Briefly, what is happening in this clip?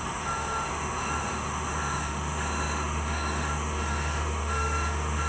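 Komatsu D31EX crawler bulldozer running.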